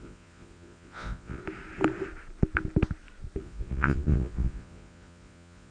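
A run of sharp clicks and low thumps close to the microphone, mixed with a breathy rustle for a few seconds. Near the end only a faint steady hum is left.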